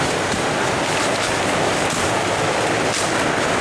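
Footsteps on dry leaf litter: a few faint crackling steps about a second apart over a steady rushing background noise.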